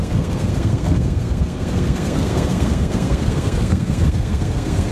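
Strong wind buffeting the microphone: a loud, steady low rumble with a hiss over it.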